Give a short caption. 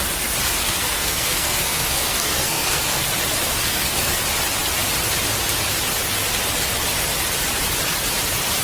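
Heavy rain falling steadily: an even, unbroken hiss with a low rumble underneath.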